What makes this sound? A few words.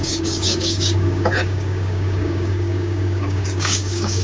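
rubbing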